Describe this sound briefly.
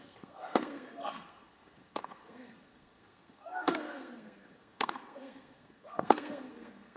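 Tennis rally on a grass court.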